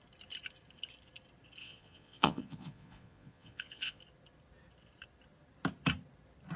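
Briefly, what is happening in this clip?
Small die-cast metal toy F-14 Tomcat jets clicking and clinking as they are handled and set down on a tabletop against one another, with a few sharper knocks.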